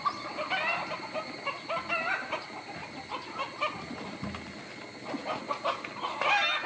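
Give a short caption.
Chickens clucking and cackling in bursts.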